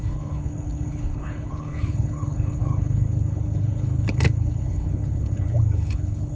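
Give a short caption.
Steady night-time chirring of insects, likely crickets, over a low continuous rumble.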